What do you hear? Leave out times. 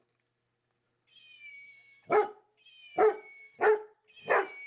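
Dog play-barking at a plush toy: high whining yips and sharp barks in bursts with short pauses, ending in one longer, louder call.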